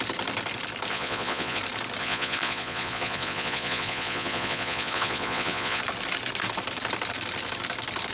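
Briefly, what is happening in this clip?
Addi Express circular knitting machine being hand-cranked: its plastic needles and cam ring clatter steadily as they knit faux-fur yarn.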